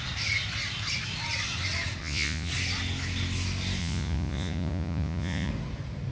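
Monkeys screeching and squawking in a rapid string of short, shrill calls, with a low steady hum underneath through the middle.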